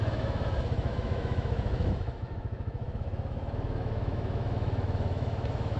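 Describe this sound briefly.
Motorbike engine running steadily under way, with road and wind noise.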